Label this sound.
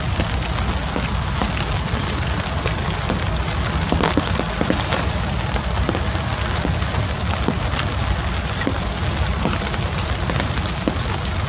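dripping water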